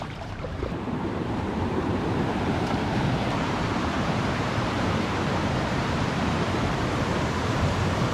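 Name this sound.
stream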